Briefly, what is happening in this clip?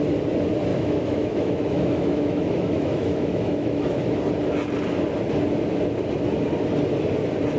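A full grid of MotoGP bikes' 1000 cc four-cylinder race engines running together on the starting grid, a loud, steady, unbroken engine noise with a constant hum underneath.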